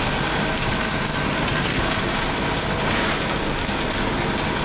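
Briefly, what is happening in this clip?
Hot oil sizzling steadily around a batter-coated potato cutlet as it shallow-fries in a pan, with a few faint pops.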